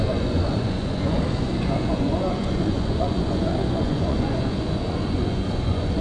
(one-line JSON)
{"title": "Grajska ulica, Maribor, Slovenia - corners for one minute", "date": "2012-08-23 22:55:00", "description": "one minute for this corner: Grajska ulica 1", "latitude": "46.56", "longitude": "15.65", "altitude": "277", "timezone": "Europe/Ljubljana"}